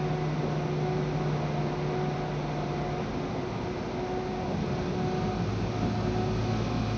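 Train running noise heard from inside the carriage: a steady rumble with a low hum that drops in pitch about four and a half seconds in. A short, loud hiss lasting about half a second comes near the end.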